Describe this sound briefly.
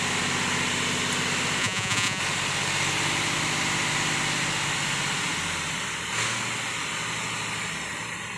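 Powertrac 439 tractor's three-cylinder diesel engine idling.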